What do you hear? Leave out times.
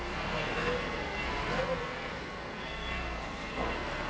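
Forklift engine running as the truck moves off, with short warning beeps sounding on and off over a steady rumble.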